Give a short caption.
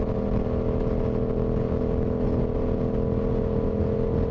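Yamaha R7 sport motorcycle's engine running at highway speed with a rider and passenger aboard.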